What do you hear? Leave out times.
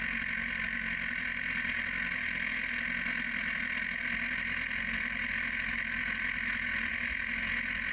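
Drag-racing sportbike engine revved up and down several times.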